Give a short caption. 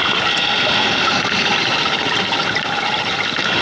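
Underwater ambience picked up by a submerged camera.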